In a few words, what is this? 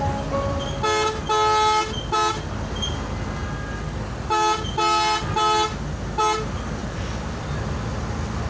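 bus horn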